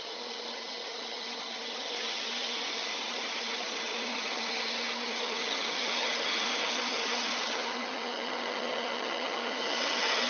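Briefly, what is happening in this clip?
A JR West 700 series Shinkansen pulling out of the station and accelerating away. Its running noise builds steadily.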